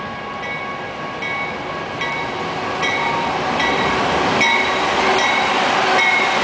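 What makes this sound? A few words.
freight train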